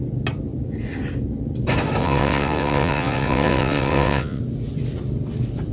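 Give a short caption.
Small blower fan on a charcoal grill running with a steady motor hum.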